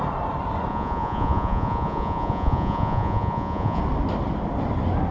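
Steel roller coaster train running along its track in the dark: a loud, steady rumble of wheels with a faint whine that sinks a little in pitch near the end.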